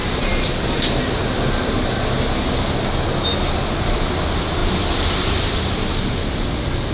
清水第一零售市場, Qingshui Dist., Taichung City - Walking in the indoor market
Walking in the indoor market